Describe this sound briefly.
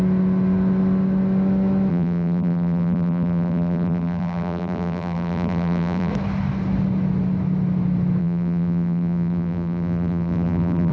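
Tuned VW Golf 1.4 TSI turbocharged four-cylinder petrol engine, fitted with a hybrid turbo and 76 mm cat-back exhaust, heard from inside the cabin under full-throttle acceleration.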